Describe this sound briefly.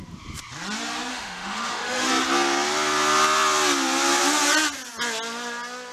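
Ford Escort rally cars passing at speed, two passes one after the other. The engine is revved hard, its note falling and rising repeatedly with gear changes and throttle, and it fades after each pass.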